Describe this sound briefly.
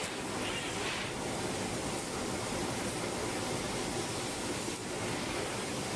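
Automated plant bedding machinery running with a steady, loud rushing noise, and a higher hiss that swells and fades now and then.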